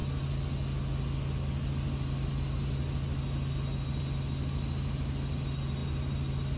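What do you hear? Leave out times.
Helicopter in flight: a loud, steady engine and rotor drone with a thin high whine held throughout.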